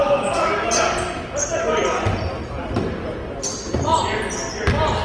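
Basketball being dribbled on a hardwood gym floor during play, the bounces ringing in a large gym over voices and shouts from the crowd.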